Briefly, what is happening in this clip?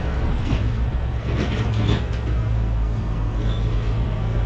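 Motor vehicle driving along a rough, bumpy mountain road: a steady low engine rumble with constant rattling and knocking.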